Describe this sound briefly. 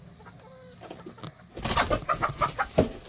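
Chickens clucking in a coop.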